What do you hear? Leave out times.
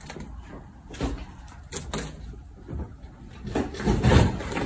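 Footsteps crunching over debris-strewn floor.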